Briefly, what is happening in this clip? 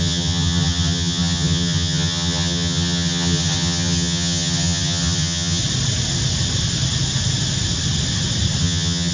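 Steady, high insect chorus.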